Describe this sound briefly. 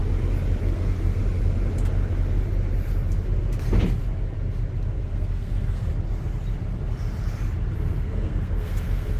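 Steady low rumble of a shuttle coach bus's engine running, heard from inside the bus.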